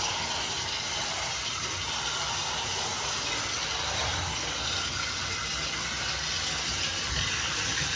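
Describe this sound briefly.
Handheld shower head spraying a steady stream of water over a wet cat and into a bathtub, a constant hiss.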